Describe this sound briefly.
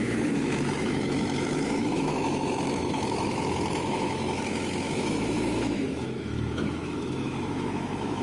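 Tata Signa 5530 truck's heavy diesel engine running at low speed as the truck maneuvers slowly.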